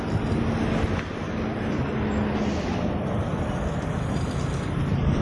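A passenger bus's engine running as the bus drives past close by, over steady roadway traffic noise.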